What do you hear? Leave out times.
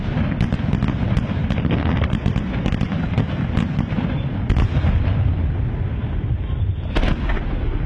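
Aerial firework shells bursting in rapid succession: many sharp bangs over a continuous low rumble.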